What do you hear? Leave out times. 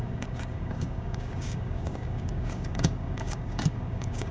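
Trading cards being handled and flipped through: scattered light clicks and rustles of cards sliding against each other, a few sharper snaps among them, over a steady low hum.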